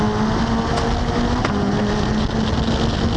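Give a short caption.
Onboard sound of a Seven-type open-cockpit race car's engine under hard acceleration.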